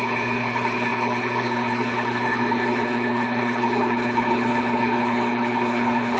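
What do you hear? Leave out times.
Horizontal metal-cutting bandsaw running with a steady motor hum. Its fine 24-tooth blade lowers onto a metal bar clamped in a vise and starts to cut.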